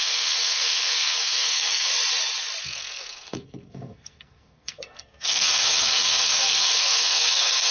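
Power ratchet spinning out the long oil pump mounting bolts: a steady, loud whirring run that stops about three and a half seconds in, a few light clicks while the tool moves to the next bolt, then a second run from about five and a half seconds in.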